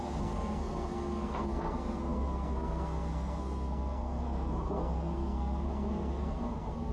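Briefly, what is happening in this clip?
Komatsu PC160 hydraulic excavator running under load, heard from inside the cab.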